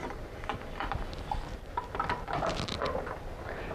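Scattered light plastic clicks and taps with faint rustling as an i-Pilot controller head and its cable are handled and fitted onto a trolling motor's control box, a few sharper clicks among them.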